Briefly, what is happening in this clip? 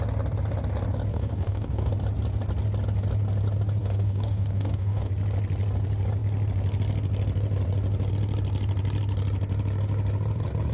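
Drag car's engine idling steadily and loudly at a low pitch, with no revving.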